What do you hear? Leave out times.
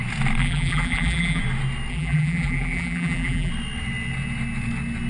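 A fishing boat's motor running at a steady low hum.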